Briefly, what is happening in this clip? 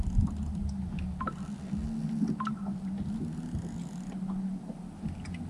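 Bow-mounted electric trolling motor of a bass boat humming steadily at a low pitch, with a couple of faint bird chirps.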